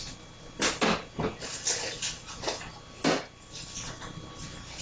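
Kitchen clatter: a few sharp clinks and knocks of dishes and utensils being handled, the loudest about a second in and a little after three seconds.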